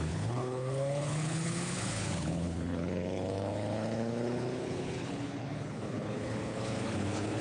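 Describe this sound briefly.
Car engine revving hard as a car accelerates away.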